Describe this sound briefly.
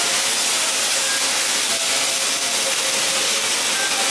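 Robotic arc welding of a steel scooter frame: a steady, loud hiss, with a few faint short tones here and there.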